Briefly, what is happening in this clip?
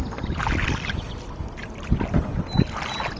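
Canoe paddle strokes on calm water.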